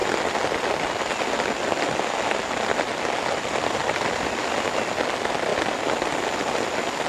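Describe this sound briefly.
Steady heavy rain falling on the rainforest and on a tarp shelter overhead.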